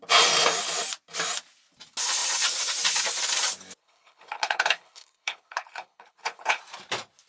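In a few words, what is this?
power drill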